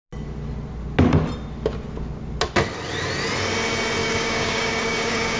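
A few knocks and clicks, then an electric stand mixer is switched on about three seconds in: its motor whines up to speed and runs steadily, the twin beaters turning in a bowl of whipping cream.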